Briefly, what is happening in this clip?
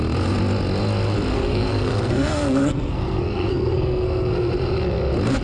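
Honda CRF450R motocross bike's single-cylinder four-stroke engine running hard on the track. The revs climb and drop over and over as the throttle is worked.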